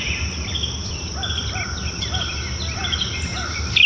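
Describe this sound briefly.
Jungle ambience.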